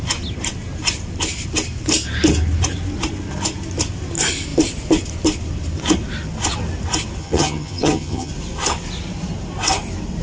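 Loosened seal nut on a Maytag washing machine transmission being spun by hand off its threaded shaft. It gives a series of irregular metal clicks, about two a second, with some rubbing.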